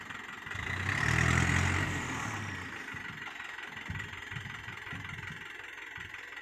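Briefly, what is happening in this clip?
Small dump truck's engine running at raised speed, its pitch rising and falling, while the tipper bed is hydraulically raised to unload soil.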